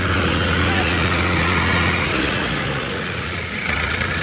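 Sonalika tractor's diesel engine running steadily as it tows a trolley over rough dirt. The engine hum dips a little past halfway and comes back near the end.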